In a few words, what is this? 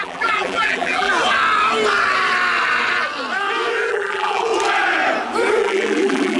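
haka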